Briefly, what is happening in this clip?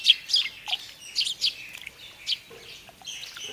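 A small flock of Eurasian tree sparrows chirping, with short, high chirps scattered throughout.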